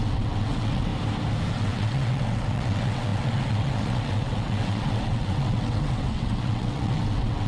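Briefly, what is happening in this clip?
Engine of heavy farm machinery running steadily, a low, even rumble.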